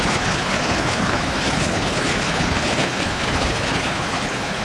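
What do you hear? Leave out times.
Paddle wheel of the 1901 paddle steamer Uri churning the lake into foam while the boat berths at a pier: a steady, loud rush of water.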